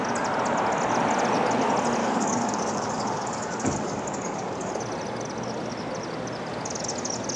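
A flock of chimney swifts chittering as they circle: a dense stream of rapid, high-pitched chips, thickest near the end. Under it is a steady rush of background noise that swells in the first two seconds, with a single faint knock about midway.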